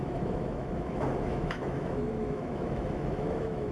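New York City subway N train running on the tracks: a loud, steady rumble with two sharp clicks a little over a second in and a faint wavering whine in the second half.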